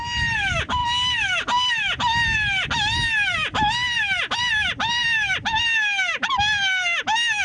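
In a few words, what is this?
predator call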